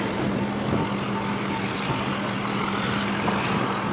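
Ship engines running with a steady low drone: a constant hum and a fainter higher tone over a wash of noise.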